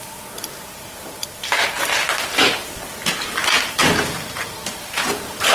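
Irregular scuffs and scrapes close to the microphone, several a second, starting about two seconds in after a quiet start with a few faint ticks.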